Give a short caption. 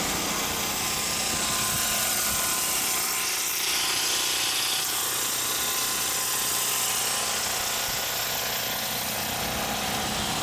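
Steady machine whir with a hiss that stays much the same throughout, with a few faint steady tones beneath it.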